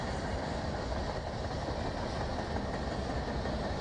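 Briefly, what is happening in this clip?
Freight train cars rolling past: steel wheels running steadily on the rails as covered hoppers and tank cars go by, with no locomotive among them.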